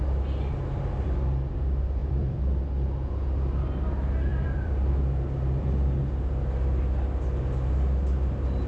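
Launch boat's engine running with a steady low drone, heard from inside the passenger cabin, with a rushing hiss of water and air over it.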